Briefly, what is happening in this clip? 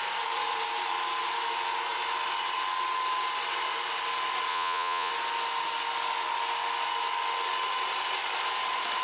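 An older-model iRobot Roomba robot vacuum running, with a steady motor whine.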